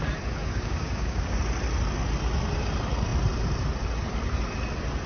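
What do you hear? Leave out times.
Road traffic with a car running close by: a steady low rumble with tyre and engine noise.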